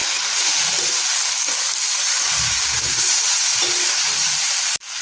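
Spiced potatoes and green onions sizzling in oil in a steel pan while a spatula stirs them. The sound cuts out for an instant near the end.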